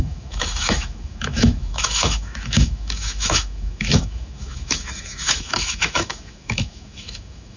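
Tarot cards being dealt one after another onto a tabletop spread, each landing with a sharp snap, about two a second. The snaps stop about six and a half seconds in.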